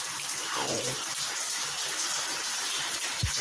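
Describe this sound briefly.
Steady rain falling, with many individual drops ticking sharply on hard, wet surfaces.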